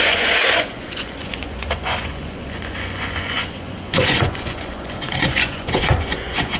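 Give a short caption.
Kitchen handling sounds: scattered clinks, taps and clatters of cookware, dishes and utensils on a counter.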